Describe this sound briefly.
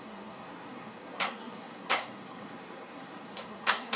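Wire-feed welder's arc striking in short crackling pops, about ten separate bursts with gaps between them.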